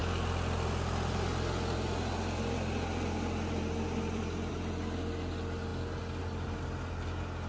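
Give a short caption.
New Holland 5620 TX Plus tractor's diesel engine running steadily under load while pulling a duck foot plough through dry soil.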